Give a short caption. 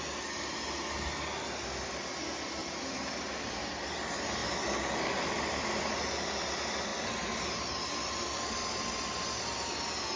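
Cordless stick vacuum cleaner running steadily, its soft roller head spinning on a tiled floor.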